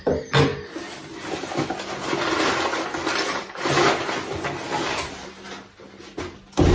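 Cardboard box and paper packing rustling as hands rummage through them, with a couple of light clicks about half a second in. About six and a half seconds in, a single sharp thump, the loudest sound, as something is knocked or set down on the table.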